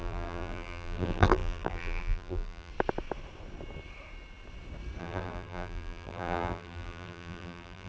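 Wind rushing over the microphone of a paraglider pilot falling under a collapsed wing, heard as a steady low rumble. Sharp clicks come about a second in, then a quick run of four clicks about two and a half seconds in. A faint thin steady high tone sits underneath.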